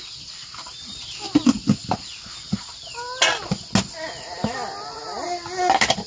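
Chopsticks and a plastic jar with its lid clicking and knocking as the jar is handled and the lid put back on. The sharpest click comes about three and a half seconds in and a quick run of clicks near the end. Chickens cluck in the background.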